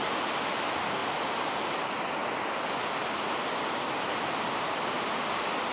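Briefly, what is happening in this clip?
Large waterfall on the Genesee River, a steady, even rush of falling water.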